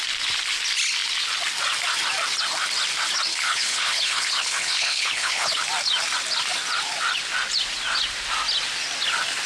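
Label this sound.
duck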